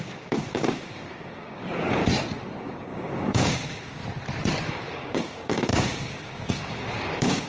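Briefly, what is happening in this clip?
Aerial firework shells bursting in a display.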